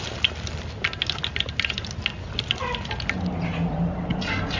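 Thin plastic sheet crinkling and crackling as fish-ball paste is peeled off it by hand, then hot oil in a wok beginning to sizzle as a fish-ball patty goes in near the end. A brief low hum sounds a little past the middle.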